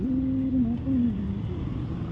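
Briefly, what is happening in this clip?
Motorcycle riding in city traffic: steady engine and road noise, with a person's voice rising and falling over it a few times without clear words.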